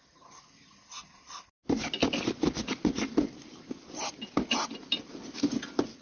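Knocking and clattering of things being handled, starting suddenly about two seconds in after a nearly quiet start with a few faint clicks.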